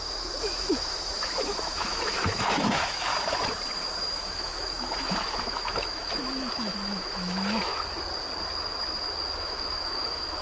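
Flowing stream water running steadily, with splashing as hands grope through shallow muddy water, heaviest about two and a half seconds in. A thin, steady high-pitched whine sits over it.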